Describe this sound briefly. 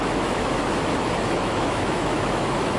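Steady running noise of idling diesel semi trucks, an even rumble and hiss with a low hum that does not change.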